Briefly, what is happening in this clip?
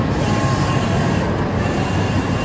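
DTF UV printer running: a steady mechanical whir from its carriage, motors and rollers.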